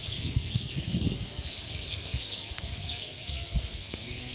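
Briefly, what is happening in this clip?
Many small birds chirping and twittering together in a steady outdoor chorus.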